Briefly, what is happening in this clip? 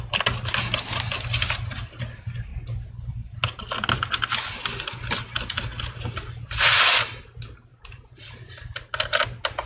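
Small screwdriver working the screws of an HP 15 laptop's bottom cover: clusters of light clicks with a few longer scraping rasps.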